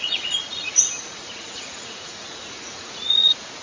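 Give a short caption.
Small birds chirping and calling in short scattered notes and brief falling whistles, over a steady background hiss.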